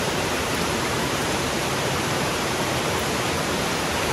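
Steady rush of stream water: an even hiss with no breaks.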